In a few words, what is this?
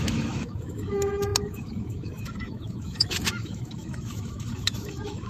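scooter pulley parts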